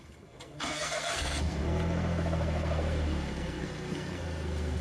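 Car engine starting: a brief crank about half a second in, then it catches and idles steadily, running a little higher at first before settling.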